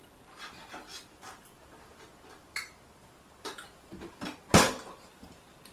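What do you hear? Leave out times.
Sounds of eating tacos at a table: scattered short clicks and crunches from biting and chewing and from handling the dishes.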